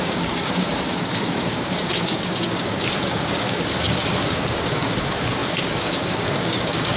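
Rain falling steadily, a dense even hiss with scattered drop impacts standing out, cutting off suddenly near the end.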